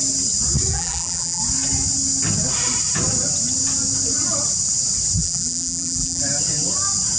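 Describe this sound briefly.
Insects' steady high-pitched drone.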